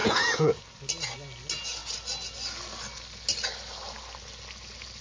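A spatula stirring and scraping spiced chicken pieces frying in a pan for chicken kosha, the meat now nearly dry at the end of the slow-frying stage. The scraping is loudest in the first second, a few sharp clinks of the spatula on the pan follow, and a quiet sizzle runs under it all.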